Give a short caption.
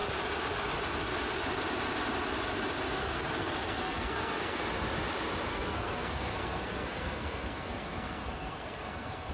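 ČS4t electric locomotive and its passenger coaches rolling past at close range.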